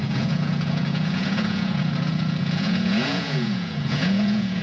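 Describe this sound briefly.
Built-up mud-bog pickup's engine revved hard again and again.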